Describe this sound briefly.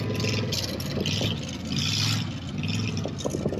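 Old Chevrolet flatbed truck's engine revving as it drives across a field, its pitch rising and falling several times, with clattering and rattling along the way.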